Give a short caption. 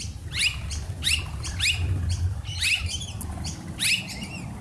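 Flock of rainbow lorikeets calling.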